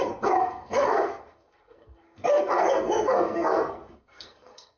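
A dog barking in two runs of about four barks each: the first at the very start, the second about two and a half seconds in.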